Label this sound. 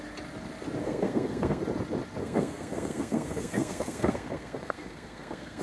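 excavator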